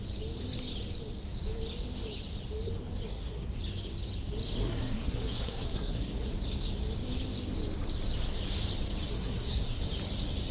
Hribarjevo nabrežje, Ljubljana, Slovenia - At the Ljubljanica river embankment
A few minutes spend along Ljubljanica river embankment listening to the almost silent Saturday morning under #Stayathome #OstaniDoma quarantine situation. It has been a very long time since one could enjoy this kind of soundscape in the city center.
Upravna Enota Ljubljana, Slovenija, 28 March 2020